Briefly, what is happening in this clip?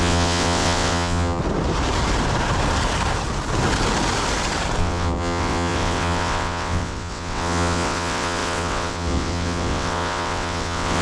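Wind rushing over the microphone together with skis scraping over groomed snow on a fast downhill run.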